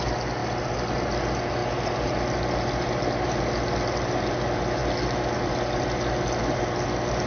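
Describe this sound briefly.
Fish tank's water circulation: a steady trickle of moving water over a low, even hum.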